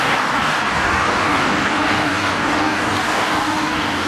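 Road traffic: cars passing close by, a steady rush of tyres and engines, with a steady low hum coming in about a second in.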